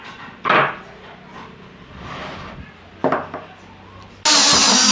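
Pine pieces knocked down onto a wooden workbench: one sharp knock under a second in and a softer one past three seconds. About four and a half seconds in, an angle grinder fitted with a sanding disc switches on and runs steadily at full speed.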